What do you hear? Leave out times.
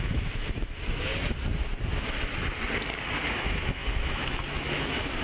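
Boeing 737 jet engines on landing approach.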